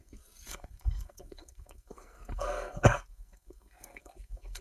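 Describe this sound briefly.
People chewing burgers: wet mouth clicks and small chewing noises.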